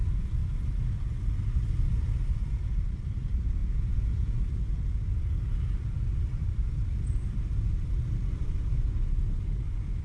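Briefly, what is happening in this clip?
Steady low rumble of motor traffic crawling through a dense jam of motorbikes.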